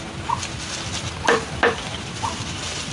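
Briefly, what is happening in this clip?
A cleaver chopping through a bundle of long green leaves onto a wooden stump chopping block, giving sharp single chops.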